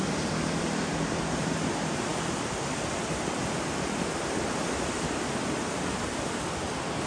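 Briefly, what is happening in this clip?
Ambience mix of ocean surf with rain and wind.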